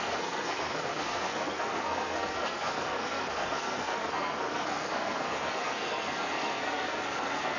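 Heller crankshaft pin milling machine cutting a crankshaft pin: a steady, even hiss and rumble of machining that holds at one level throughout.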